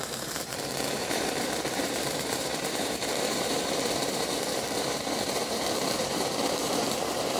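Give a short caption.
Stick welding arc from an E6010 electrode running the root pass on steel pipe.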